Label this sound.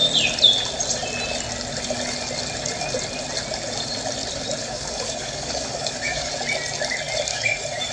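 birds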